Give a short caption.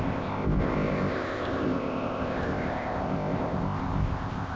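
Road traffic on a nearby suburban street.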